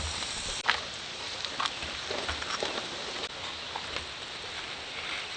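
Rushing water of a valley stream, a steady hiss with scattered small ticks and splashes. The high part of the hiss drops off abruptly about half a second in.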